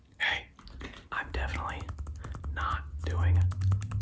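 A man whispering close to the microphone, with many quick light clicks and taps between the words.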